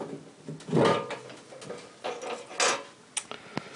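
The cover over a 40-watt laser cutter's tube compartment being handled and opened: two scraping knocks, then two short sharp clicks near the end.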